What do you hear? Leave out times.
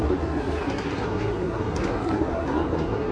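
Mercedes-Benz Citaro G C2 articulated city bus idling at a standstill: a steady, low engine drone.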